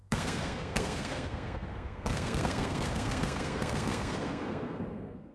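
Aerial fireworks shells bursting: three loud booms, the first a moment in, the next about a second in and the third just past two seconds, each running on into a long rumble that fades near the end.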